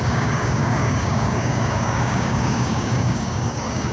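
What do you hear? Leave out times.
Crickets chirping faintly and steadily over a low hum.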